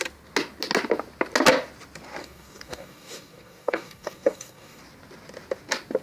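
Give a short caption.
Plastic clicking and creaking as the neck of an empty plastic bottle is forced through a tight-fitting hole in a plastic bucket lid. The clicks and knocks are irregular.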